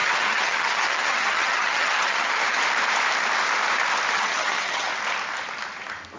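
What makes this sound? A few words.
applause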